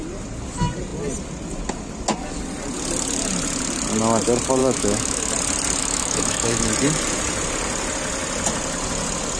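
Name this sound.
car hood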